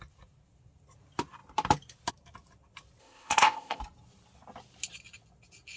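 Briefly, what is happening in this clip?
Scattered clicks, knocks and rubbing as parts of a Wolverine MTW airsoft rifle's lower receiver and pistol grip are handled and fitted together.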